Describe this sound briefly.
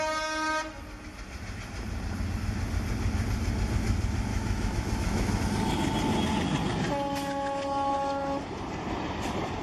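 ALCO WDM-3A diesel locomotive passing close at speed, its engine and wheels making a loud rumble.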